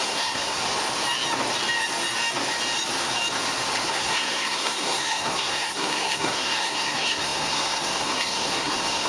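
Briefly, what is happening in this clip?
Wooden-hanger shaping machine running steadily while it machines a clamped stack of hanger blanks: a dense, even mechanical hiss with no break.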